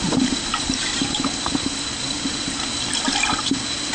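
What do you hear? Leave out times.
Muffled underwater sound of a swimming pool heard through a submerged camera: soft bubbling and scattered small pops from a child moving in the water, over a steady low hum.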